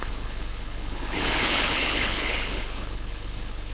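One long, soft breath in through the nose, lasting about a second, as in yogic breathing during a slow arm raise. It sounds over a low, steady room hum.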